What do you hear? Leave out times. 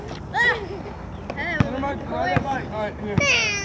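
Several short, high-pitched calls and shouts from young voices without clear words.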